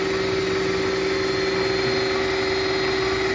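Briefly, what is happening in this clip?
A motor running steadily at one unchanging pitch: a strong hum with a fainter high whine above it.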